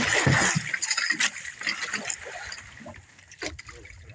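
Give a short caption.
Sea water lapping and splashing against the hull of a small outrigger fishing boat in uneven surges.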